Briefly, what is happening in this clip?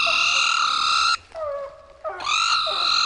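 Walker coonhounds barking treed: long drawn-out bawls, three in all, mixed with shorter, lower chop barks in between.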